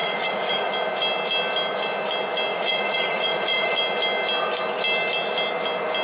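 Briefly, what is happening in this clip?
Railroad grade-crossing bell ringing in steady repeated strikes beside a standing double-stack freight train.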